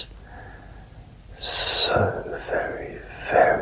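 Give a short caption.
A man whispering softly and closely, words not clearly made out, with sharp hissed 's' sounds.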